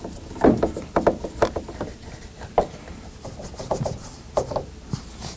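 Phillips screwdriver fastening screws into a refrigerator's bottom front grille: a string of small clicks and scrapes, the sharpest about half a second in.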